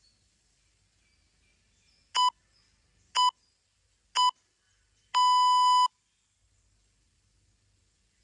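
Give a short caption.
Workout interval timer beeping.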